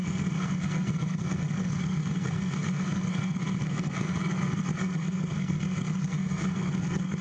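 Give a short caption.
Steady rumble and hum of a bicycle rolling at a constant speed on a concrete trail: tyre and wind noise picked up by a handlebar-mounted camera. It stays unchanged throughout.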